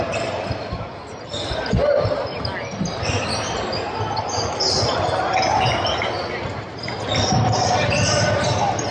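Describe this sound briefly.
Basketball bouncing on a hardwood gym floor during a game, with indistinct voices of players and spectators echoing in a large gym.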